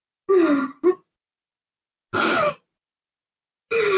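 A woman's sighs and a breathy gasp as she is overcome with emotion: a falling sigh about half a second in, a breathy gasp about two and a half seconds in, and another falling sigh near the end, with dead silence between them.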